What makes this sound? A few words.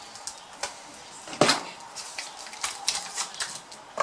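plastic wrapping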